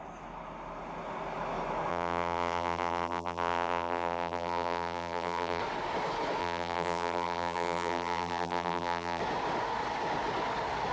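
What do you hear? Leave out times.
Midland Pullman HST, a Class 43 power car and blue Pullman coaches, running through the station at speed.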